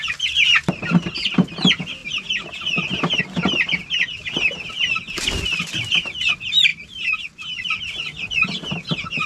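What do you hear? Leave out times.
A flock of young chicks peeping without pause, many short high peeps overlapping, with a few scattered knocks.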